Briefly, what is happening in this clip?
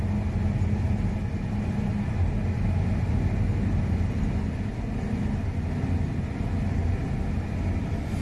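Scania K230UB single-decker bus's rear-mounted diesel engine running under way, heard from inside the passenger saloon along with road rumble.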